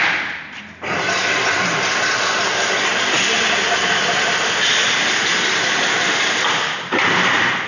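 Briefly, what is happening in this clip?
Chain-link fence making machine running with a steady mechanical clatter.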